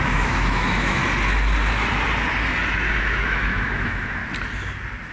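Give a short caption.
A road vehicle driving past.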